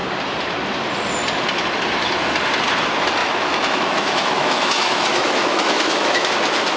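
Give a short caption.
R42 subway train running through an elevated station at speed without stopping, its wheels clattering over the rail joints.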